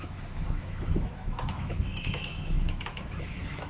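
Quick, sharp clicks of computer input devices, in small clusters of two or three and a half, about one and a half seconds in and again from about two to three seconds in, over a low steady hum.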